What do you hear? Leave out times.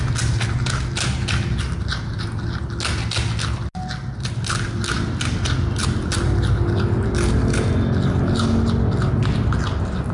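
Himalayan marmot nibbling and chewing sponge cake held in its front paws.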